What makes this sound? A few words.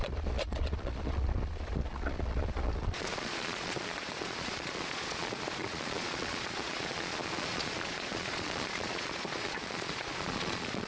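rain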